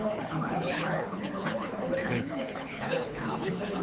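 Indistinct, overlapping chatter of several people talking at once around a restaurant table.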